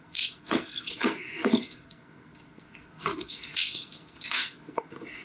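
A utility knife cutting through the seal on a cardboard motherboard box: short, sharp slicing scrapes and knocks of the box being handled. They come in two bunches with a quiet pause of about a second between them.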